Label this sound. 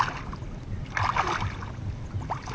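water splashing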